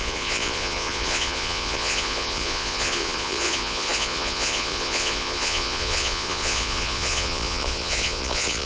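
Small waterfall splashing steadily over rocks, with a low rumble that grows louder about five and a half seconds in and scattered short clicks that come thicker near the end.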